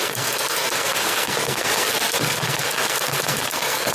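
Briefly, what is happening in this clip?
Steady rain falling, a dense, even patter of small drop ticks.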